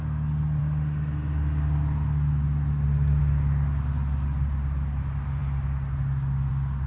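A vehicle engine idling: a steady low hum that swells slightly a couple of seconds in, then eases back.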